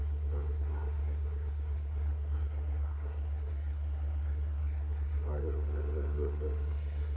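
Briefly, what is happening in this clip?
Diesel locomotive engine idling with a steady low drone.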